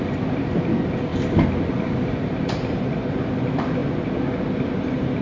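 Standing IC2 double-deck intercity train humming steadily. A thump comes about one and a half seconds in, and a sharp click a second later.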